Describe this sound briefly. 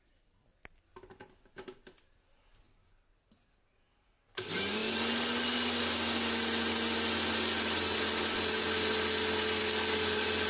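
A few handling clicks and knocks.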